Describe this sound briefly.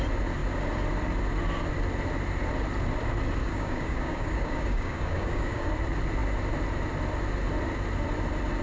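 Off-road 4x4 driving slowly along a rough forest track: its engine running with a steady, loud drone of engine and road noise.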